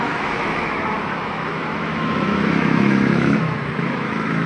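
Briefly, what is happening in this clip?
Roadside traffic with motorbikes and other vehicles passing.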